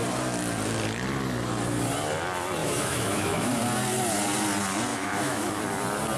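Several sidecarcross outfits racing through a dirt-track corner, their motocross engines revving up and down over one another, the pitch rising and falling repeatedly as the throttles open and close.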